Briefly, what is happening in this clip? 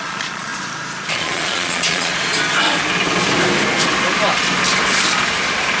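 Street ambience: people chattering, with a vehicle engine running in the background.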